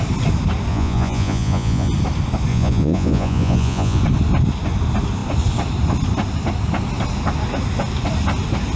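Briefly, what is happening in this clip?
Steam traction engine working, with a steady hiss of steam and a few low thumps.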